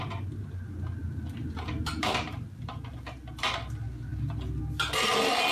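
Thin metal poles of a wardrobe-rack frame being fitted into plastic corner connectors: a few light clicks and knocks, then near the end a louder clatter lasting about a second as the frame is moved.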